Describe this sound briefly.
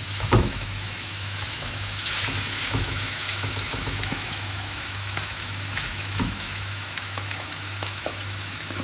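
Shredded cabbage and carrot sizzling in hot oil in a non-stick frying pan.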